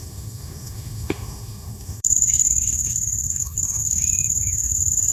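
Insects chirring in a loud, steady high trill that comes in abruptly about two seconds in, with a brief break, and birds calling in short chirps over it. Before that there is only a faint click.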